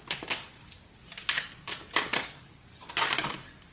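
Tarot cards being handled: a run of sharp clicks and snaps as cards are pulled from a deck and laid on the table, with a denser cluster about three seconds in.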